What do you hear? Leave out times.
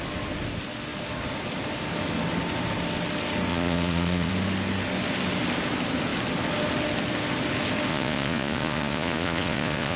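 The engine of a large bulk carrier passing close at slow speed: a steady low hum under an even rush of wind and water.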